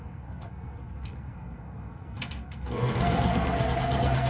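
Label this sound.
sewing machine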